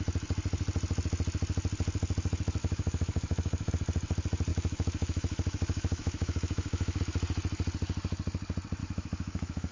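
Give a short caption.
Yamaha XTZ125's air-cooled single-cylinder four-stroke engine idling steadily, its exhaust pulsing evenly through a homemade welded mid-pipe and an aftermarket slip-on silencer.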